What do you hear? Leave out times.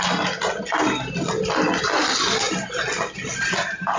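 A metal spoon stirring thick curry gravy in an aluminium kadai: soft squelching with small scrapes and clicks against the pan.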